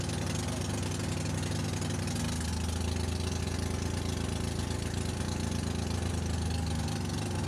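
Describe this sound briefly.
Fishing boat's engine running steadily.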